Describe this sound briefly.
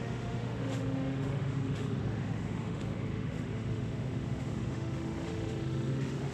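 Steady motor hum with a low drone and several held pitched tones, running evenly, with a few faint ticks.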